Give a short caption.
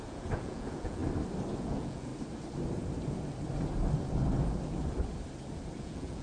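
Thunder rolling and rumbling, with a few sharp cracks.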